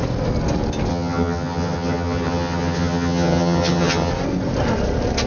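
Interior sound of a Suzuki Grand Vitara cross-country rally car's engine running hard under load on a gravel stage, with a few sharp knocks.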